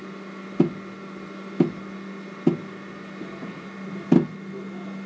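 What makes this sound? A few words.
3D printer extruder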